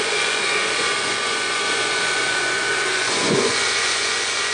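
Benchtop CNC mill running: a steady machine whine of several held tones over a hiss, with a brief louder swell about three and a half seconds in.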